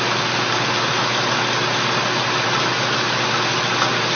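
Atlas 10D metal lathe running steadily at its top speed, about 2,190 RPM in high belt and fourth gear: an even running noise from the motor, belts and spindle. The spindle is still warming up at this speed.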